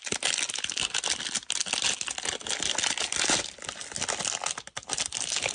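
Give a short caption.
Plastic wrappers of Panini Prizm basketball cello packs being torn open and crinkled, several packs in turn. The rustling comes in bursts with short pauses between them.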